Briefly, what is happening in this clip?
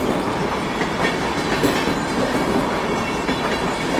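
SBB passenger train, a Re 460 electric locomotive with its coaches, rolling past at moderate speed.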